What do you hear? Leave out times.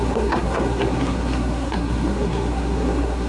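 A cat rolling and pawing on a cloth mat over a hardwood floor.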